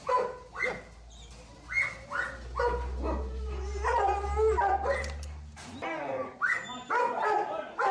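Dogs barking over and over, short barks coming in quick runs.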